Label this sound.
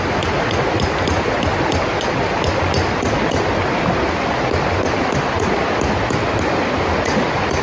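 clinking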